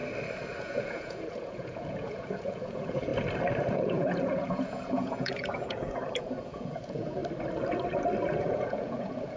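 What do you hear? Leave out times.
Scuba breathing underwater.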